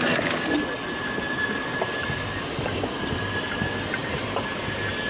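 Grand-scale live steam locomotive running on its track, with a loud rapid clatter of wheels over the rails that stops about half a second in. A quieter steady hiss with a thin high tone follows from the stopped locomotive as it is fired with wood, and a sharp knock about four and a half seconds in, typical of firewood going into the firebox.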